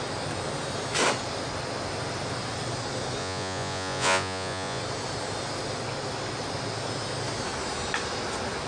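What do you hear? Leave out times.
Four short rustles of dry leaf litter as hands handle beetle grubs on the forest floor, over a steady background hiss.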